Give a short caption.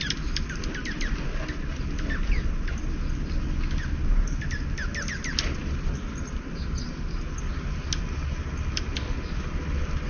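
Small songbirds calling: several runs of quick, high chirps, with a couple of short buzzy high notes, over a steady low rumble.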